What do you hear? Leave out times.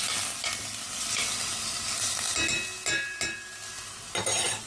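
Raw beef chunks frying with chopped onion in oil in a stainless steel pot.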